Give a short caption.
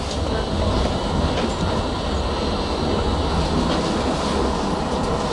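Tram heard from inside the car as it rolls along street track: a steady low rumble of wheels and running gear.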